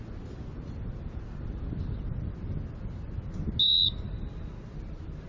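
Steady low outdoor rumble, like wind on the microphone, broken once about four seconds in by a short, loud, high-pitched beep.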